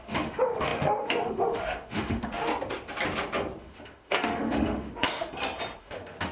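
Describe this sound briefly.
Thin sheet copper being handled and bent by hand with pliers and snips: rattling, wobbling sheet metal mixed with repeated knocks of tools and metal against the wooden counter.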